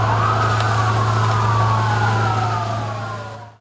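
Police siren wailing in one slow cycle: a quick rise, then a long falling glide, over a steady low hum. The sound fades and stops just before the end.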